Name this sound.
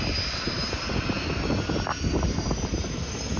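jet engine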